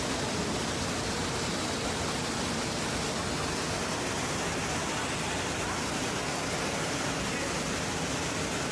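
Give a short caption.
Steady rushing of moving water in an indoor water park's lazy river: a constant, even noise with no breaks.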